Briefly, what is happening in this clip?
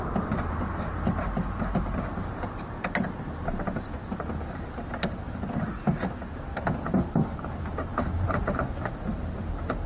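Hand screwdriver driving a Phillips screw into a plastic headlight trim strip: irregular small clicks and plastic knocks as the screw is turned and the part is handled, over a low steady rumble.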